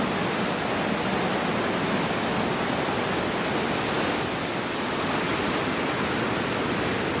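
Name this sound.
river rapids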